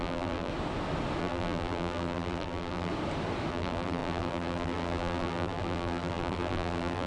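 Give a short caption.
Steady rush of river water pouring through the open gates of a dam and churning in the spillway below.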